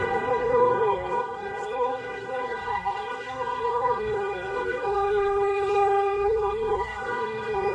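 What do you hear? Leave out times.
A vehicle horn sounding continuously in one unbroken two-note tone, almost certainly the burning pickup truck's own horn held on by the fire in its cab.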